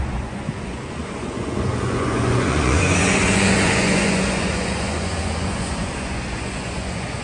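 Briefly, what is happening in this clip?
Street traffic noise with a steady low rumble and wind buffeting the microphone.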